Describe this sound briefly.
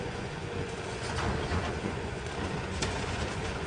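Cabin sound of an Isuzu Erga Mio bus's inline-six diesel engine running at low speed as the bus pulls slowly into a stop: a steady low rumble.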